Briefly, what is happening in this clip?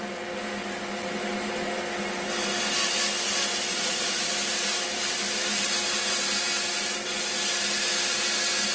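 Bandsaw running steadily with a constant motor hum and whine while its blade cuts slowly through a thick glued-up wood block.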